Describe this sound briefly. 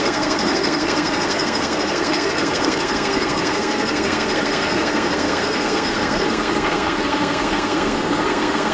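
Brown & Sharpe No. 2 horizontal milling machine running, its spindle turning a boring head that bores out the hub of a hard cast-iron crank lever. A steady machine hum.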